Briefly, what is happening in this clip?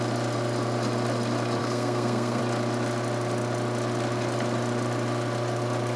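Drill press motor running with a steady hum while its bit bores a pinhole through a stag antler knife handle.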